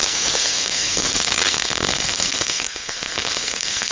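Light metallic clicks and rattles from cable lugs and the polarity switch's contact plate being unbolted and lifted out of an old Airco transformer welder's cabinet, over a faint steady hiss.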